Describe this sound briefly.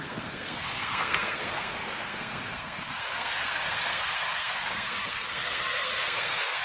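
Small sea waves washing and breaking in the shallows, with wind buffeting the microphone.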